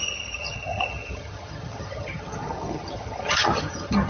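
Mostly near silence, broken about three and a half seconds in by a short scrape as a rubber A-section V-belt is worked by hand into the groove of a pulley.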